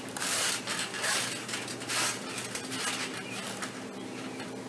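Rustling and scuffing of a person climbing onto a trampoline mat and handling a plastic water bottle, in irregular bursts that die away after about two and a half seconds.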